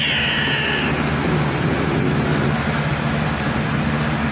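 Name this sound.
cat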